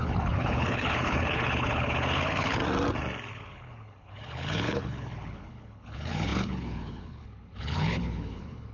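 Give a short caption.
Ford 7.3 IDI V8 diesel in an F-350 wrecker revving again and again after sitting for over a year.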